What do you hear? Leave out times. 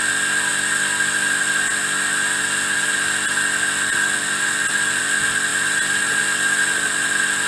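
Miniature three-cylinder steam engine running fast.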